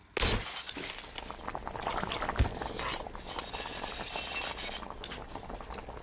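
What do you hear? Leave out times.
Kitchen handling sounds.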